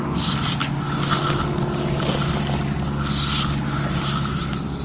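Steady low motor hum with a fixed pitch throughout, and short hissing swishes of fly line through the air and rod guides as it is stripped and cast, about half a second in and again a little after three seconds.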